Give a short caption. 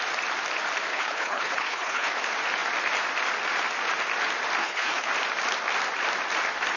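Audience applauding steadily, a roomful of hands clapping together.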